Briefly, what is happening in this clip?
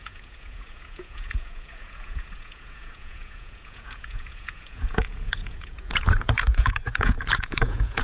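Muffled underwater sound picked up through a GoPro's waterproof housing: a faint, low rumble of moving water.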